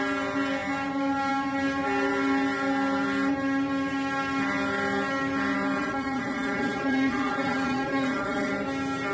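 Air horns of several semi trucks blowing together in long, unbroken blasts, their overlapping tones forming a steady, loud chord, with individual horns dropping in and out.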